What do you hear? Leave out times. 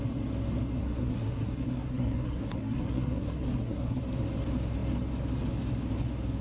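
Claas Dominator 208 combine harvester running steadily at working speed while harvesting sunflowers, with a strong low engine hum and higher machine whines.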